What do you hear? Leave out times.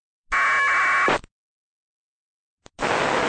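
Amateur radio receiver static between transmissions.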